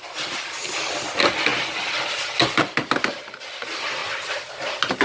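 Plastic toy cookware and utensils clicking and clattering as they are handled, a few light knocks scattered through, over a soft steady hiss.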